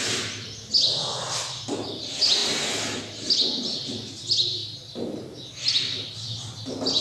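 Chalk on a blackboard: short high-pitched squeaks and scrapes about once a second as a line and tick marks are drawn.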